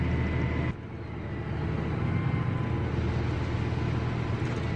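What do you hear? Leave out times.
Tractor engine running steadily under load, heard from inside the cab, while it drives a grain cart's unloading auger pouring shelled corn into a semi trailer.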